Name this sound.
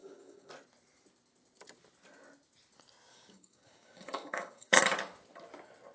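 sewing machine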